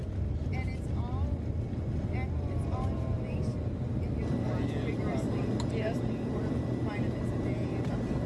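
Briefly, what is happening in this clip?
Steady low engine and air noise inside an airliner cabin during the takeoff roll and climb.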